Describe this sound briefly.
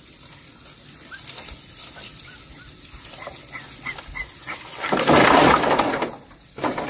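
Bamboo poles and split bamboo slats knocking and clattering as they are handled.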